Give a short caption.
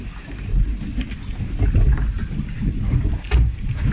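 Uneven, gusting low rumble of wind buffeting the microphone with sea noise aboard a small boat, broken by a few faint clicks.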